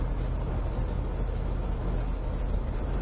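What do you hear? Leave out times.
Steady engine and road drone of a motorhome cruising at highway speed, heard from inside the cab.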